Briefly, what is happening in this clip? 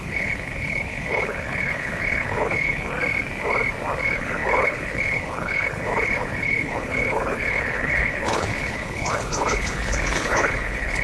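Pond chorus of many frogs calling, their overlapping calls each falling in pitch, over a steady pulsing cricket chirp.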